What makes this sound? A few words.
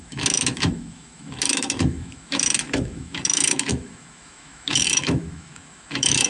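ratchet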